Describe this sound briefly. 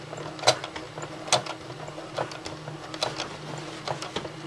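Domestic sewing machine stitching slowly through two layers of fabric around a tight curve.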